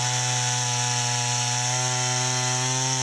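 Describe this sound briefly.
Husqvarna 395XP two-stroke chainsaw on an Alaskan mill with a 4-foot bar, running at full throttle as it rips a slab lengthwise through a log, its pitch wavering slightly under load.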